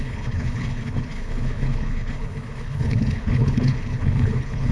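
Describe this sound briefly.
Mini Cooper Clubman (R55) driving briskly up a narrow mountain road: the engine runs under load with steady road and wind noise. There are a few louder thumps.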